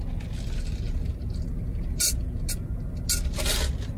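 Steady low rumble of a stationary car idling, heard from inside the cabin, with a few short clicks, the clearest about two seconds in and another near the end.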